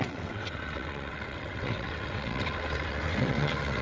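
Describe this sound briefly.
Diesel farm tractor engine running steadily as the tractor drives, with a few brief louder surges.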